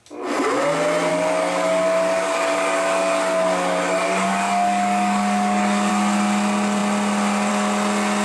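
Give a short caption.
Router in a router table with a rail-and-stile bit switched on, quickly winding up to a steady high whine.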